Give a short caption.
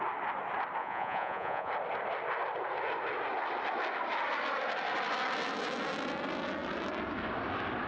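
Mitsubishi F-2 fighter's F110 turbofan jet engine, heard as a loud, continuous jet noise during display flying.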